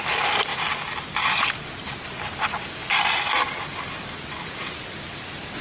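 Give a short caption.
Meat frying in a hot oiled pan, a steady sizzle with frequent sharp pops and crackles.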